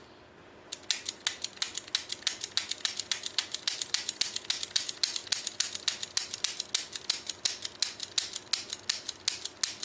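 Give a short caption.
Revolver dry-fired over and over with spent .22 rimfire cases in the chambers as snap caps.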